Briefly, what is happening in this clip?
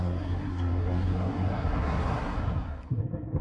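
Road traffic: diesel trucks and cars running and passing, with steady low engine hum and tyre noise.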